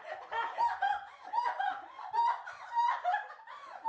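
People laughing, a steady run of short laughs about two or three a second.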